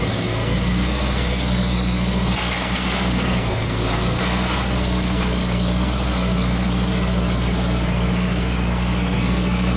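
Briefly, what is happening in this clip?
KAMAZ truck's diesel engine running steadily while it powers the truck-mounted hydraulic grapple crane.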